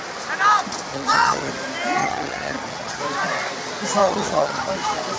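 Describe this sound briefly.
Scattered shouts and calls from footballers and spectators, too distant to make out words.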